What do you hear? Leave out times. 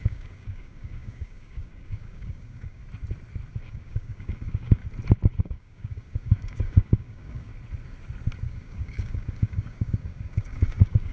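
Mountain bike riding fast down a rough dirt singletrack: a constant rumble of tyres and wind on the action-camera microphone, with frequent knocks and rattles as the bike hits bumps.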